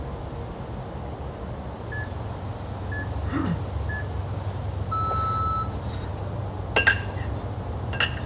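A timer beeps a countdown: three short beeps about a second apart, then a longer, lower beep to start the set. A few seconds later, two 24 kg kettlebells clank together sharply twice as they are swung and cleaned up to the rack.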